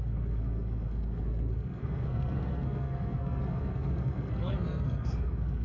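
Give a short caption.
Light aircraft's engine running steadily at low power, heard as a loud, even drone inside the cockpit while the aircraft taxis after landing.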